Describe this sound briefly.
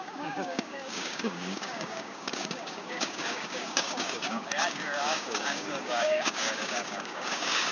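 Indistinct talk from a few people, words not made out, with scattered short clicks and rustles throughout.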